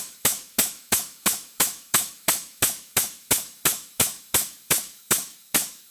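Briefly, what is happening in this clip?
Air-over-hydraulic pump of an exhaust pipe expander clicking rapidly as it drives the ram to expand a thin-wall exhaust pipe.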